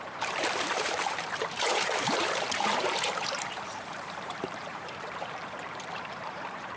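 Water splashing as Korean piscivorous chub leap from the surface and fall back in, loudest a little after one and a half seconds in, then fading to a faint steady trickle of water.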